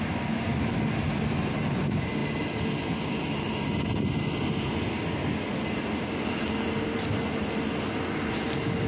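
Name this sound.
ambient noise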